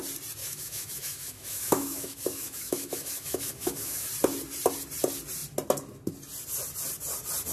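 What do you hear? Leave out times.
Kitchen sponge scrubbing the inside of an aluminium pot with a homemade cleaning paste, polishing it to a shine. Under the steady rubbing.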